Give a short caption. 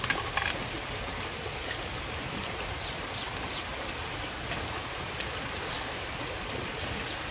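Steady insect chorus, a continuous high buzzing at two pitches. A few short clicks or taps cut in.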